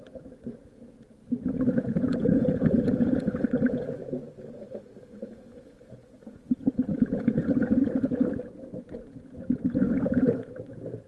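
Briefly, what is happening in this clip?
Scuba regulator exhaust.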